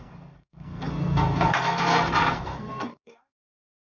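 Metal scaffolding frames being handled on a flatbed truck: a scraping, clattering run with sharp knocks and a brief ringing tone. It starts just under a second in and cuts off abruptly about three seconds in.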